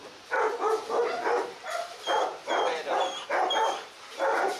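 A dog barking loudly and repeatedly, about two barks a second.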